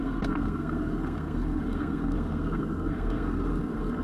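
Steady rumble of wind and road noise on a mountain-bike-mounted action camera riding over asphalt, with two sharp clicks near the start.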